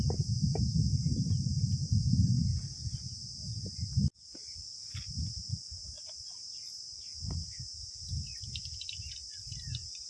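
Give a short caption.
Field crickets trilling steadily as a high, continuous chorus, broken by three brief dropouts. Scattered low rustles and knocks sound beneath it.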